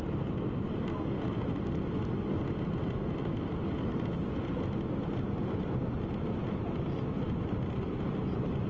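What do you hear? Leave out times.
High-speed passenger ferry under way: a loud, steady rumble of the engines mixed with the rush of the churning wake and wind.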